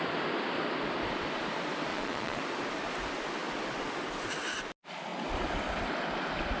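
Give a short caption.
A fast, shallow mountain stream rushing steadily over rocks and gravel riffles.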